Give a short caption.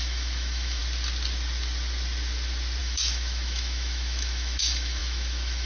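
Computer keyboard typing: scattered, sparse keystrokes, three of them much louder clicks, over a faint steady electrical hum.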